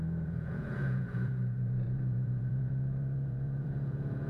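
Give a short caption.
Subaru Impreza WRX STI's turbocharged flat-four engine heard through an A.R.T. titanium aftermarket exhaust while driving.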